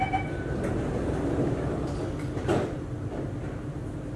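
Singapore MRT Circle Line train doors closing: the last of the rapid door-closing beeps, then the sliding doors shutting with a knock about two and a half seconds in, over the steady hum of the standing train.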